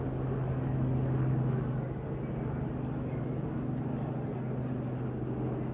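A steady low engine drone with overtones over outdoor street noise, slightly louder a second or two in.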